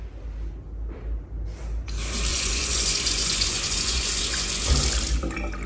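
Water from a single-lever mixer tap running into a bathroom basin. The tap is turned on about two seconds in, runs steadily for close to four seconds, and is shut off sharply.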